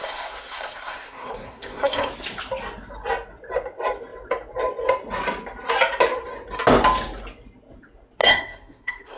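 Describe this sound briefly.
Kitchen work: pots and utensils knocking and clattering.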